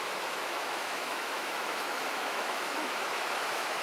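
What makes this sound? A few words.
rain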